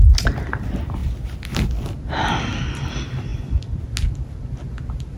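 A dog gnawing on a GoDog Dino Spike plush dinosaur chew toy: faint scattered clicks of teeth on the toy, with a brief rustle of fabric about two seconds in.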